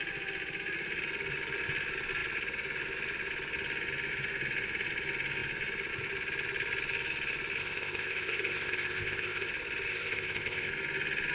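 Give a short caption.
Kubota B7000 compact tractor's two-cylinder diesel engine running steadily under way.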